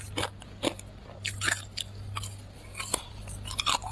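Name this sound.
ice chewing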